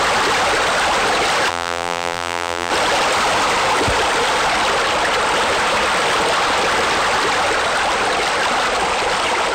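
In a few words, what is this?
waterfall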